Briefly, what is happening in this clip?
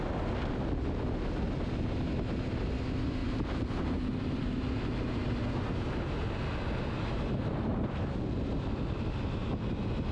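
Yamaha MT-03 motorcycle being ridden, its engine running at a steady speed under heavy wind rush on the microphone.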